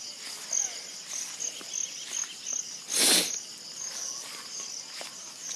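An insect chirping in a steady high-pitched pulse, about two and a half chirps a second. A short burst of noise cuts across it about three and a half seconds in.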